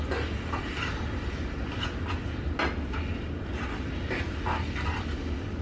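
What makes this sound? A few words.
stirring pot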